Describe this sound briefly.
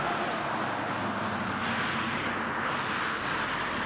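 Road traffic.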